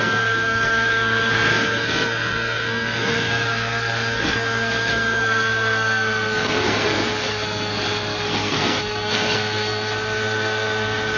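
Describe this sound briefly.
Zeta Phantom flying wing's electric motor and propeller running steadily in cruise, picked up by the onboard camera as a steady multi-tone hum.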